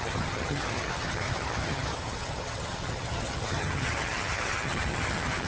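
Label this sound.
splashing water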